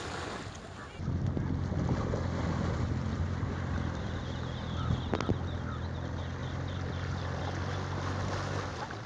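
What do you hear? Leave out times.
Fast river current washing against an eroding earth bank, with wind buffeting the microphone.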